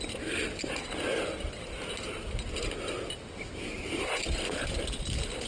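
A rock climber's movements close to a helmet camera: scuffing and rustling of hands, clothing and rope against the rock, with scattered small clicks of climbing gear and one sharper click a little past the middle.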